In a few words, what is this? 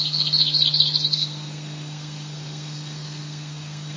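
songbird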